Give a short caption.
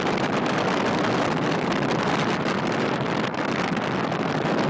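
Steady rush of road and wind noise from a car driving along city streets, heard from the car.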